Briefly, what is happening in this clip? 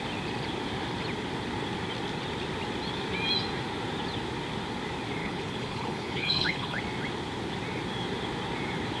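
Wild birds giving scattered short chirps and whistles over a steady low rushing noise and a steady high hiss.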